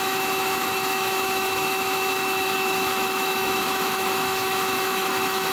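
Shark cordless hand vacuum running steadily: the suction motor's whine, several steady tones over the rush of air. Its brush roll does not spin because the drive belt has slipped off.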